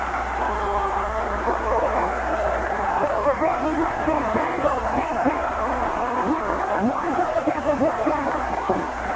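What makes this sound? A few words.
crowd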